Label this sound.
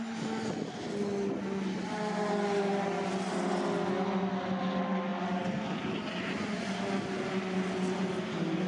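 race truck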